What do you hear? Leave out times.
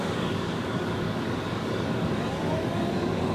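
Steady road and engine noise inside a moving car's cabin, with faint voices under it.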